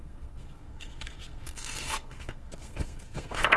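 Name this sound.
paper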